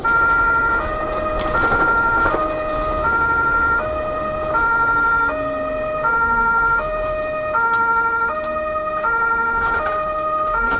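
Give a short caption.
Engine and road noise of an overhead-line tower truck driving on an emergency run.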